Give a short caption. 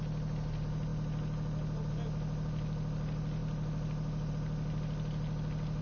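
An engine idling steadily: a low, even drone with no change in speed.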